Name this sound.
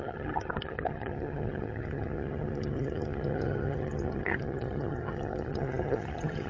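water splashing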